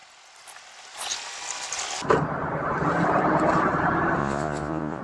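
Hino Profia truck's 9-litre diesel engine pulling away under the semi-automatic transmission, heard from inside the cab. The engine sound comes in suddenly and much louder about two seconds in, with a faint steady whine, then eases slightly near the end.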